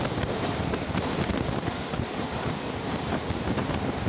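Mumbai suburban EMU local train running through a tunnel, heard from its open doorway: a loud, steady rush of wind on the microphone mixed with the rumble of the wheels on the rails.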